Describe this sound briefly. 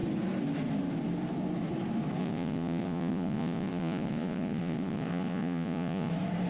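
A pack of non-wing sprint cars racing on a dirt oval, their V8 engines running hard at close range in a loud, dense, wavering drone.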